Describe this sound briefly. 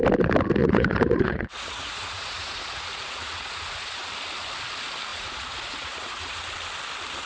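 Artificial waterfall on a mini golf course, water splashing down over fake rock close to the microphone, loud and uneven.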